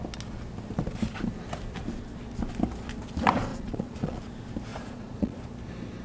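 Snow shovel working deep snow on a wooden deck: faint, irregular scrapes and knocks of the blade, the loudest about three and a half seconds in.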